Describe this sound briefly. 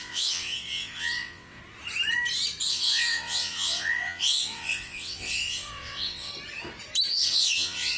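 Many birds chirping and calling in long, busy bouts of high-pitched notes, with short lulls between them.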